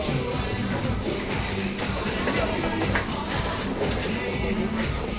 sa, 14.06.2008, 17:50, bowlingcenter am alex, schlagermusik, kugeln und kegel